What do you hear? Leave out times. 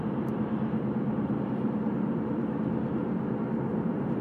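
Steady road and engine noise inside a moving car's cabin: an even drone of tyres and engine that holds the same level throughout.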